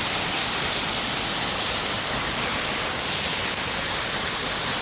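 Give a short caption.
A waterfall pouring over a rock ledge into a gorge.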